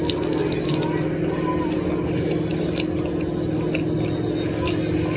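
A person chewing and biting food, with small wet clicks and smacks over a steady low hum.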